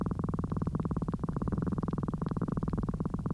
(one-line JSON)
{"title": "Hibiscus Rosa Sinensis, Botanical Gardens", "date": "2011-07-09 16:08:00", "latitude": "56.95", "longitude": "24.06", "altitude": "12", "timezone": "Europe/Riga"}